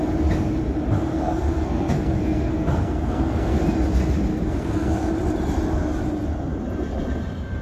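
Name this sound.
freight train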